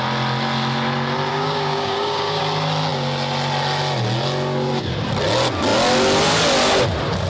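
Mud truck's engine at full throttle, its pitch held high and steady, dipping briefly about four seconds in and then revving up again. A loud rushing hiss for about a second near the end.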